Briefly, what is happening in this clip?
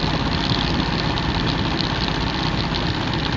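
Motorcycle engine running steadily while riding at an even road speed, under a constant rush of wind noise.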